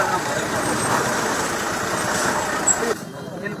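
Motor vehicle engine running, with scattered voices of people over it; the sound stops abruptly about three seconds in.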